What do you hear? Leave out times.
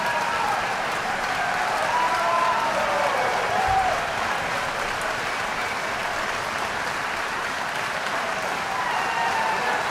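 Audience applauding steadily in a concert hall.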